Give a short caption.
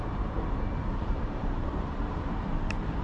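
Steady low rumble of a moving Emirates Air Line cable car gondola, heard from inside the cabin.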